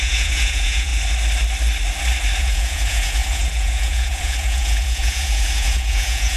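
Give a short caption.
On-board sound of a Kawasaki Versys X-300 motorcycle riding along steadily: its parallel-twin engine runs under heavy wind buffeting on the camera microphone.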